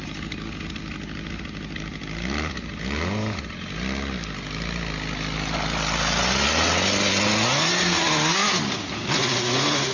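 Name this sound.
buggy engine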